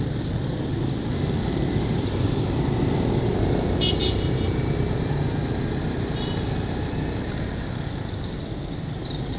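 Motorcycle running through street traffic: a steady low engine and road rumble, with passing motorcycles and cars. A brief high chirp sounds about four seconds in.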